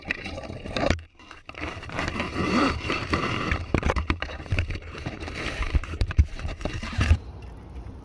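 Tree branches cracking and leaves scraping close up as a person in a harness crashes down through a tree: a dense run of snaps and scrapes. It gives way to a quieter stretch about seven seconds in.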